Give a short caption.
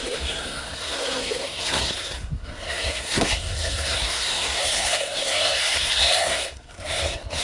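The electric motor and gear drivetrain of a 1/8-scale RC rock crawler whining as it crawls. The pitch rises and falls with the throttle, and it cuts out briefly a few times.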